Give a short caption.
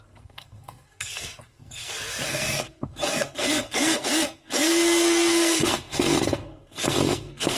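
Total cordless drill-driver driving the centre screw that holds a washing machine's pulsator onto its shaft.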